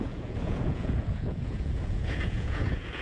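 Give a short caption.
Wind buffeting a GoPro action camera's microphone during a snowboard descent, a steady low rumble, over the hiss and scrape of the snowboard sliding and carving on packed snow, with louder scraping surges in the turns.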